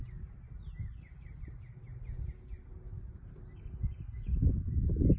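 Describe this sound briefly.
Songbirds chirping outdoors.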